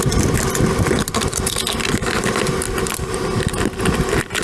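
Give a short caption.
Irregular clicks, taps and rattles of a black plastic project enclosure and its parts being handled and closed up, over a steady faint background hum.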